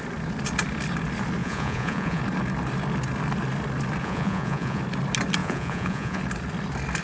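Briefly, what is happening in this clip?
Mountain bike ridden fast over a rocky dirt trail, picked up by a camera mounted on the bike or rider: a steady rumble of wind and vibration, with frequent sharp clicks and knocks as the bike rattles over rocks and roots.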